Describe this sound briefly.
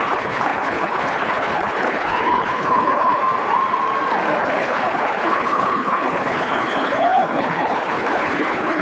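A large crowd clapping steadily throughout, with cheers and raised voices rising above it now and then.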